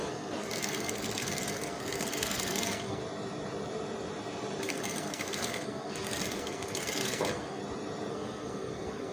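Table-mounted straight-stitch sewing machine stitching in two runs, the first lasting about two and a half seconds, the second starting about five seconds in, over a steady motor hum. It is sewing a long basting stitch to hold layers of net together as one piece.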